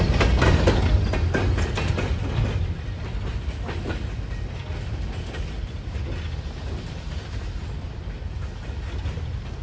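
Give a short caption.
Freight train cars rolling past, the wheels clicking steadily over rail joints above a heavy rumble.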